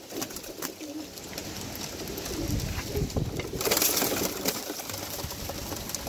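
Birmingham Roller pigeons cooing as they crowd together, with scattered sharp clicks. About four seconds in there is a loud flurry of wing flapping as the birds jostle.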